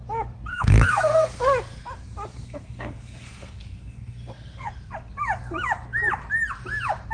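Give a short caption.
13-day-old Vizsla puppies whimpering and squeaking.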